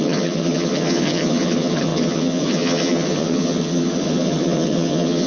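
Steady roar of a propane camp-stove burner heating a skillet of oil, with sizzling and a few crackles as breaded catfish fillets are laid into the hot oil.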